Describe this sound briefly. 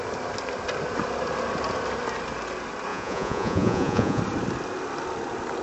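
Stretched Smart car limousine driving away across a yard, its steady engine hum growing fainter as it goes.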